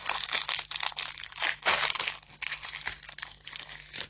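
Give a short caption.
A trading card pack's wrapper being torn open and crinkled by hand.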